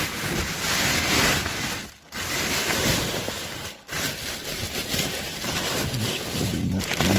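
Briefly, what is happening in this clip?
Plastic bin bags and packaging rustling and crinkling as they are pulled about and rummaged through by hand, with a few brief pauses.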